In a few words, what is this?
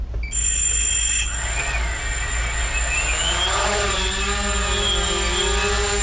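quadcopter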